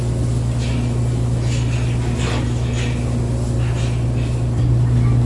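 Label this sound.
machine hum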